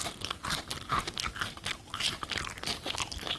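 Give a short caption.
Mouth sounds of chewing and biting into a sesame-seed burger, close to the microphone: a steady stream of wet crackles and smacks.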